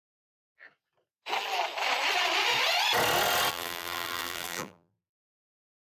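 A handheld power tool runs for about three and a half seconds, rising in pitch, then gets louder and deeper about halfway through before stopping abruptly. A faint click comes just before it.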